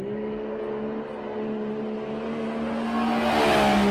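Turbocharged three-cylinder engine of a Can-Am Maverick X3 side-by-side accelerating hard on a 0-to-60 run. Its note rises at the start, then holds a steady pitch while growing louder as the machine closes in and passes close by near the end.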